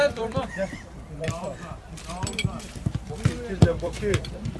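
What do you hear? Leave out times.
A football being kicked and headed back and forth over a low net in foot tennis, making short sharp thuds at irregular intervals.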